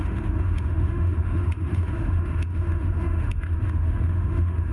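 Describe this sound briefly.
Wind and road vibration on a seat-post-mounted GoPro Hero 2 on a moving bicycle: a loud, steady low rumble with faint scattered clicks from road bumps.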